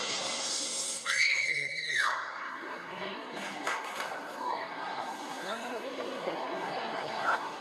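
Audience of schoolchildren chattering and shouting in a hall, with one loud, high-pitched held sound about a second long that drops away at its end, followed shortly by a couple of sharp knocks.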